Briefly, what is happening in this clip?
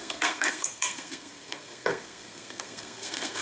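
A furnace draft inducer blower housing handled and turned over on a wooden table: scattered clicks and knocks.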